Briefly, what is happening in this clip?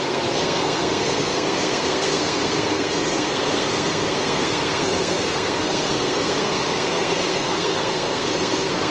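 Freight train wagons rolling steadily past: a continuous rumble and hiss of steel wheels on rail, with no let-up.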